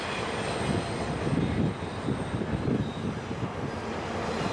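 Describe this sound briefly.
Freight train cars (autoracks and stacked container cars) rolling around a curve: a steady rumble and clatter of steel wheels on rail, with faint high-pitched wheel squeals coming and going.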